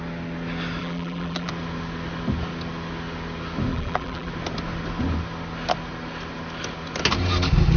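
Small car engine of an open-cage Ford Ka buggy running steadily at low revs, with a few short knocks and rattles from the body on a rough dirt track. Near the end the engine revs up sharply and gets much louder.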